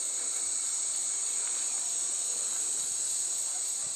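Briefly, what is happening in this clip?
A dense chorus of insects trilling steadily at a high pitch.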